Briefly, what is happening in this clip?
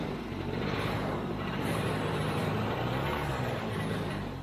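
Vintage AMF Ski Daddler snowmobile's single-cylinder JLO two-stroke engine under way.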